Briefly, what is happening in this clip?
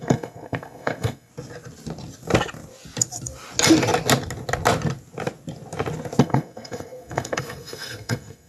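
Lego pieces clicking, tapping and clattering as they are picked out and pressed together.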